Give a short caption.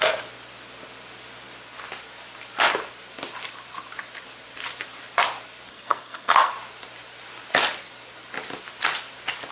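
Glossy green slime being kneaded, stretched and pressed by hand, giving irregular sticky pops and squelches.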